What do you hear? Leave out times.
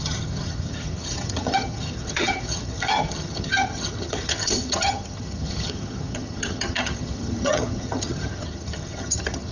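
Irregular light metallic clicks, clinks and knocks as the rust-stiffened blade-tilt shaft of an old Sears contractor table saw is worked out of its cast-iron housing, with a few louder knocks among them. A faint low hum runs underneath.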